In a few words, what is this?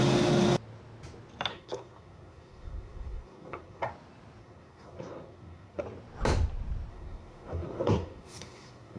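hand plane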